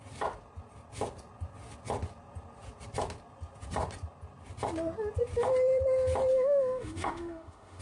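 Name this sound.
knife chopping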